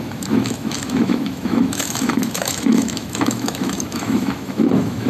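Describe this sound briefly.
Biting and chewing a lump of dry edible apricot clay: a steady run of crunching and crumbling, with a few sharp snaps as pieces break off.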